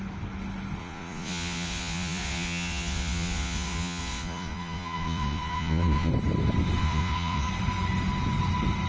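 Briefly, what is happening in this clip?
Adelaide Metro 3000-class diesel railcar set pulling away from a station.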